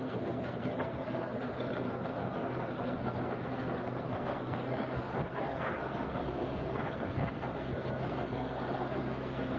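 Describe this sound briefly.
Mahindra tractor's diesel engine running steadily under way on the road, heard close up from the driver's seat.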